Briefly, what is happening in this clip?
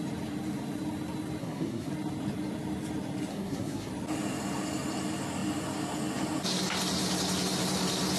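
A steady low mechanical hum that changes in character at the video's cuts.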